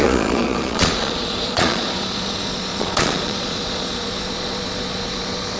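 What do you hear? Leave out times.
The electric blower of a pneumatic ball-tube exhibit runs with a steady hum. Plastic balls knock through the flexible plastic tubes, making sharp clacks scattered throughout, and there are a few short swells of rushing noise.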